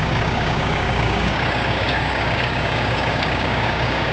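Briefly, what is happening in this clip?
TYM tractor's diesel engine running steadily.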